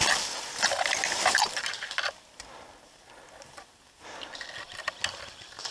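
Footsteps crunching through dry leaf litter. They stop about two and a half seconds in for a second or two, then start again more softly.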